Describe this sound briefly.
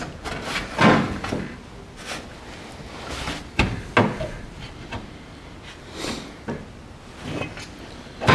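Steel inner fender panel knocking and scraping against the car's sheet-metal body as it is held and shifted into place by hand.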